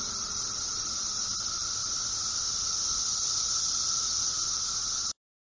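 Steady high hiss with a fainter, narrower whistling band beneath it, cutting off suddenly near the end.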